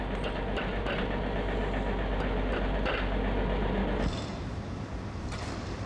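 Outdoor building-site background noise: a steady hum and rumble with a few faint taps. The background changes abruptly about four seconds in, the low hum dropping out.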